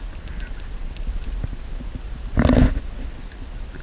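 Shoes stepping and scuffing on rough sandstone, with scattered light ticks and a low wind rumble on the microphone. One louder scuff about two-thirds of the way through.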